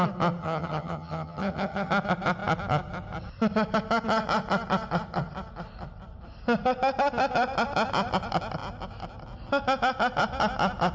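A woman's high-pitched cackling laugh, "hihihi", performed as the laugh of a kuntilanak ghost, in four runs of rapid bursts over a low drone.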